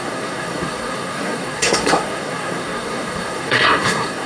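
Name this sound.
hammer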